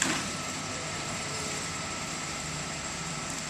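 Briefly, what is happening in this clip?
Steady low mechanical drone.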